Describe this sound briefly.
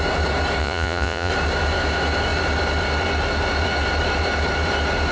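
Several diesel-electric freight locomotives idle together. Their engines make a steady low rumble, with constant high whining tones on top.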